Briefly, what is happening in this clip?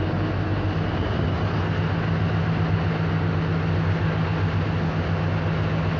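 Tugboat's diesel engines running steadily under load while towing on the line, a low drone with steady hum tones over a rush of wind and water.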